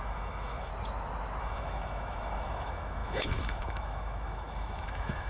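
A golf club strikes a ball once, a single sharp click about three seconds in, over faint steady outdoor background noise.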